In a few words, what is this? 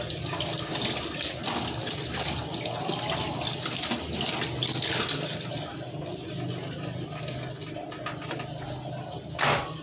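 water tap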